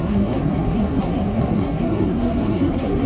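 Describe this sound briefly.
Mitsubishi Fuso Aero Midi MK bus's 6M61 six-cylinder diesel engine idling steadily while the bus stands still, heard from inside the cabin.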